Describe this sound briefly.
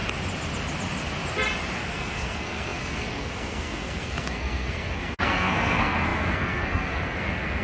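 Steady street traffic noise.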